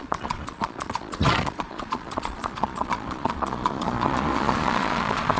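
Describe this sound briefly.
A gaited horse's hooves clip-clopping in a quick, even rhythm.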